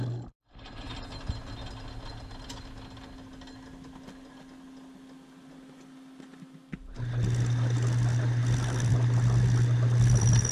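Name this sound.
metal lathe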